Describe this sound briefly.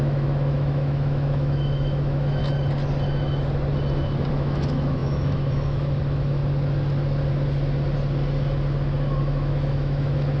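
Steady low mechanical hum over a constant noisy din.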